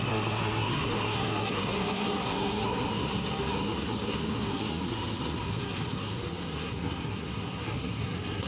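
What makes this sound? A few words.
diesel locomotive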